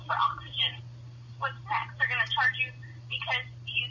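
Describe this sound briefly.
A person talking over a telephone line, the voice thin and narrow, with a steady low hum beneath it.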